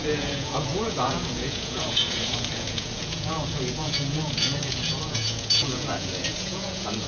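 Lamb sizzling steadily on a hot grill, with scattered light clicks.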